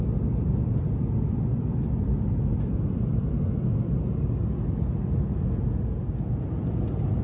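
Steady low rumble of an Airbus A330-200 cabin in flight, the engine and airflow noise heard from a passenger seat.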